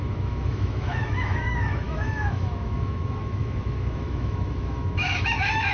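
Steady low drone of a passenger ferry's engines, with a rooster crowing twice over it: once about half a second in, and again, louder, near the end.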